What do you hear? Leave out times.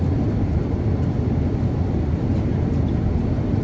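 Steady in-flight cabin noise of a Boeing 787 Dreamliner in cruise: an even low rumble of engines and airflow, with a few faint light clicks over it.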